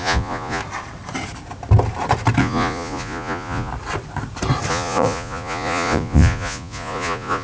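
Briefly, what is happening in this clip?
Handling noise as a long board is pressed by hand against a wall: scattered sharp knocks and soft rubbing of the board on the wall.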